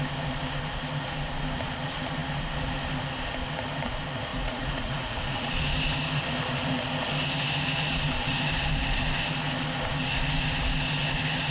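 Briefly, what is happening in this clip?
Scooter engine running steadily while riding.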